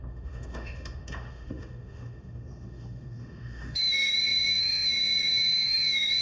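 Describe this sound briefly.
A few clicks from a door's deadbolt and handle over a low rumble.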